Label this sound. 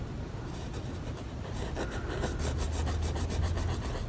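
pen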